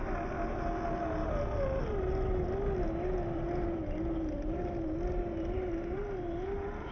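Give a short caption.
A 1/10-scale RC rock crawler's 27-turn brushed electric motor and geartrain whine as it climbs a dirt slope.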